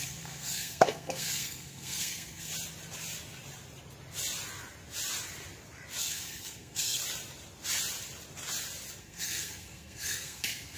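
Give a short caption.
Short-handled broom sweeping a bare dirt courtyard.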